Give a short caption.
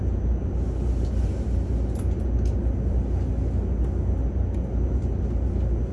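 Mugunghwa-ho passenger train running along the line: a steady low rumble, with a few faint high clicks scattered through it.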